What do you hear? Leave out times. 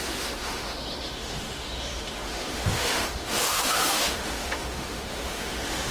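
Open bog ambience.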